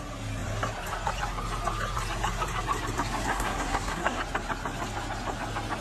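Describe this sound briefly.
Small crawler bulldozer's diesel engine running steadily under load as it pushes loose soil with its blade.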